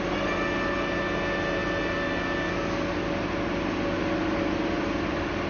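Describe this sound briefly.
Subway train running through a tunnel: a steady rumble with a constant hum.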